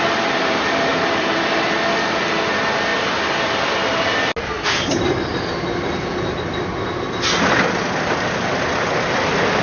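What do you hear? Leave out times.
Gleaner S97 combine running in corn, its engine and threshing machinery making a loud, steady drone.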